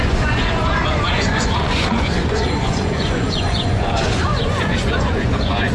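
Voices of people talking, not close enough to make out, over a steady low rumble of wind on the microphone of a moving bicycle; a single short knock about one and a half seconds in.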